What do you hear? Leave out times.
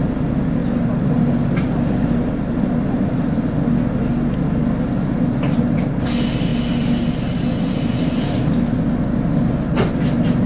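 Cabin sound of a Roslagsbanan X10p electric train standing at a platform.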